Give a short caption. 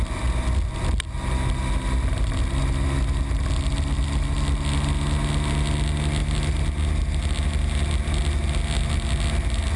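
Porsche 997.1 GT3's flat-six heard at the tailpipes through a GMG World Challenge exhaust system (headers, sport cats, centre section) while the car is driven.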